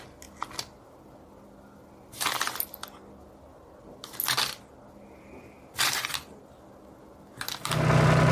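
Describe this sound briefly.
Wooden popsicle sticks clattering as they are lifted out of a plastic toy trolley and dropped onto a pile, in short separate clicks.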